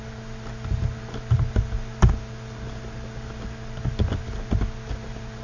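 Computer keyboard typing: scattered, irregular keystrokes, one louder than the rest about two seconds in, over a low steady hum.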